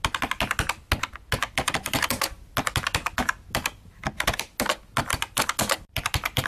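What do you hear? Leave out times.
Computer keyboard being typed on hard and fast: rapid runs of sharp key clicks broken by short pauses.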